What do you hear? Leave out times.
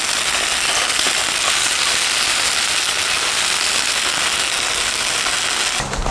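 Steak frying in a hot pan, sizzling loudly.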